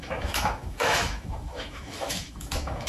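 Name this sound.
dog toy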